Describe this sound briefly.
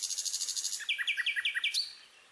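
Common nightingale singing: a string of varied phrases, many of them fast trills of repeated notes, broken by short pauses.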